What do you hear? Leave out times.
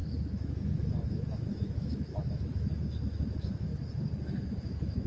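A steady high drone of night insects over a loud, continuous low rumble.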